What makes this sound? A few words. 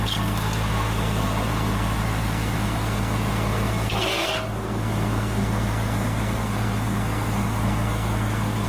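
circular sawmill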